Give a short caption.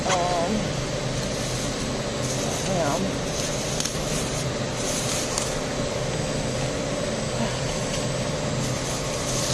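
Steady hum of a warehouse store's refrigeration and air handling, with faint distant voices and the rustle of plastic produce bags and clamshells being handled.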